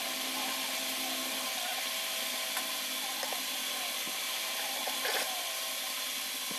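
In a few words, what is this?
sewing machine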